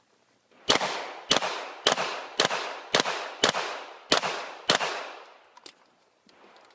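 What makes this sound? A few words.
handgun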